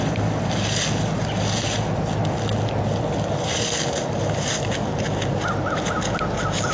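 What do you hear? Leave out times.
Outdoor park ambience.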